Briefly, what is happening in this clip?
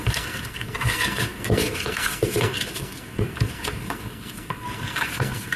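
Clear plastic gift box and paper card being handled: irregular clicks, taps and light crinkling as a card and envelope are fitted into the box.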